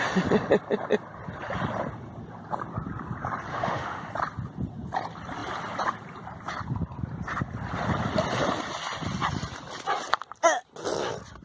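A dog splashing and paddling through shallow seawater, with water churning and slapping around it. Near the end there is a short wavering whine from the dog.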